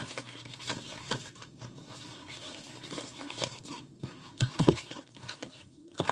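Metal wire whisk stirring flour into a thick, crumbly dough in a plastic bowl: irregular scrapes and clicks of the wires against the bowl, stopping shortly before the end.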